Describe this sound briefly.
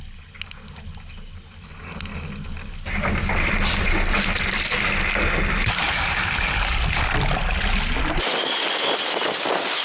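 Strong wind and spray on a camera mounted on a Finn dinghy's deck: a low rumble of wind buffeting with knocks of water hitting the hull and deck.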